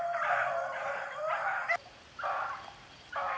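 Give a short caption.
A pack of beagles baying and barking almost without pause, several voices overlapping at different pitches: hounds giving tongue as they run a rabbit.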